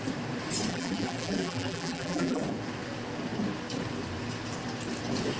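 Metal ladle knocking and scraping against a cooking pot a few times, loudest just before two and a half seconds in, over steady background noise.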